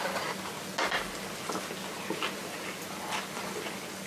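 A man biting into and chewing a burger of breaded red pesto vegetable goujons in a sesame bun: one sharp crisp snap about a second in, then quiet chewing with faint soft clicks.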